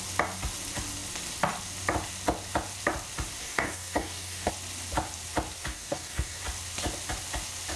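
A chef's knife chopping fresh parsley on a wooden cutting board: a quick run of short knocks, roughly three a second and unevenly spaced, over a steady hiss and a low hum.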